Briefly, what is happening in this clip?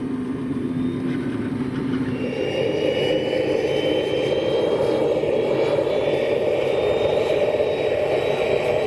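KingTech K-140 model jet turbine spooling up.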